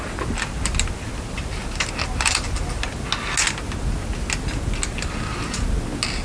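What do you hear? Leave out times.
Climbing on rock during a via ferrata descent: irregular sharp clicks and knocks of gear and boots on stone.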